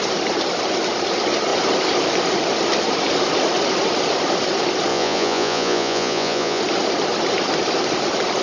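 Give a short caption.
Steady rain falling on leafy trees and grass, an even hiss of drops.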